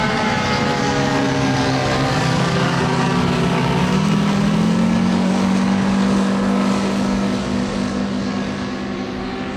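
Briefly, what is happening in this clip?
OS five-cylinder four-stroke glow radial engine of a 1/5-scale Westland Lysander model plane running loudly.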